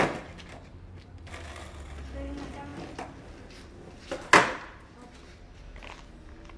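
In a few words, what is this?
skateboard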